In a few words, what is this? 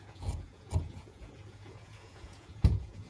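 scissors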